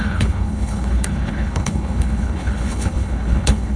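Irregular sharp clicks and light handling noise as a snap-in plastic ruler is worked loose from a planner's metal spiral binding, fingers and plastic knocking against the rings. The loudest click comes near the end.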